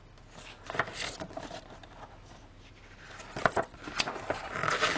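Paper pages of a small booklet being turned and handled: soft rustles and light taps, with a brief rustle about a second in and a longer run of page-turning rustle in the last two seconds.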